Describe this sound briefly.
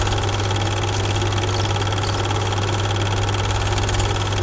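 A steady machine hum: a low drone with constant tones above it, unchanged throughout.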